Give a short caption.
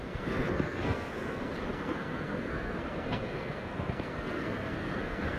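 Whitewater rapids rushing and splashing against an inflatable kayak as it is paddled through them.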